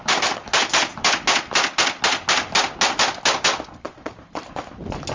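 Rapid string of pistol shots fired through a shooting port at a practical shooting stage, about five shots a second for nearly four seconds, then a few fainter, spaced shots near the end.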